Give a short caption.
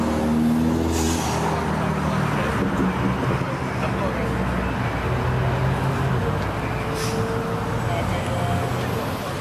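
Car engines in a drive-thru lane, idling with a low steady hum and rising in pitch as cars pull forward.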